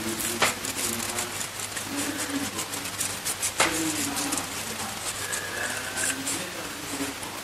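Fish food flakes being shaken out of a container over an aquarium: a light, irregular patter of small ticks and taps, with two sharper clicks about half a second in and just before the four-second mark.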